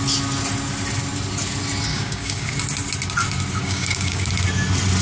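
A toothbrush scrubbing a wet, grimy glass kerosene-lamp part: irregular scratchy rubbing and small clicks of bristles and plastic on glass, over a steady low hum.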